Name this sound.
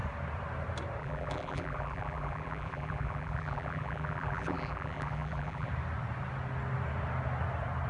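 background noise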